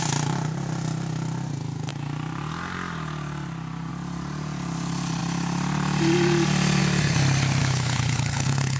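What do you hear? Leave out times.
Yamaha YFZ450 quad's single-cylinder four-stroke engine running and revving up and down.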